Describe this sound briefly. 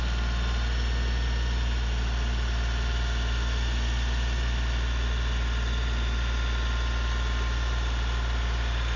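Tractor engine running steadily.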